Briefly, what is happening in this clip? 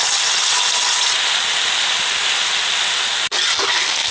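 Hot oil sizzling in a pan as food fries.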